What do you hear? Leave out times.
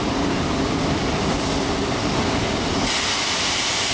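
Steam logging train rolling past, its log cars and caboose rumbling over the rails.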